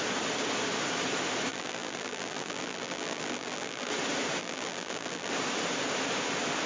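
Hydromassage jets in a spa pool churning and bubbling the water: a steady, even rush of water.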